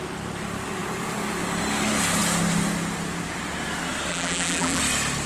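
A motor vehicle engine running steadily under a broad rushing noise that swells around the middle and again near the end; its pitch dips slightly a little over one and a half seconds in.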